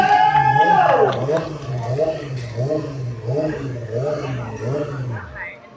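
A motorcycle engine idling, its pitch wavering slightly, then switched off shortly before the end, under people talking and calling out.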